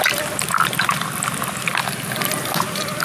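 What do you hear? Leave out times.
Hands washing a whole raw chicken in a steel bowl of water: irregular splashing and dripping.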